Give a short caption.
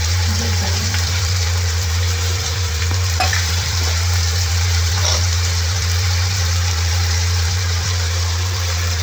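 Chopped onion, tomato and green chilli sizzling as they fry in oil in a pan, with a spatula stirring and clicking against the pan, often in the first part and only now and then later. A steady low hum runs underneath.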